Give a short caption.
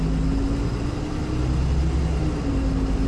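MAN Lion's City LE Ü bus's D0836 six-cylinder diesel idling steadily, heard from inside the cabin.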